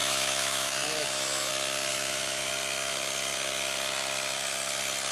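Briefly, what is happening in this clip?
Hart cordless handheld air tool running steadily, blowing air through its nozzle to clear sawdust off a table saw top.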